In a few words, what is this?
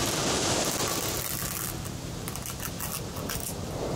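masking tape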